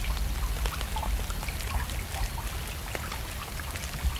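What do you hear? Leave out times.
Water splashing down over rock in a small cascade: many separate drop sounds over a steady low rush.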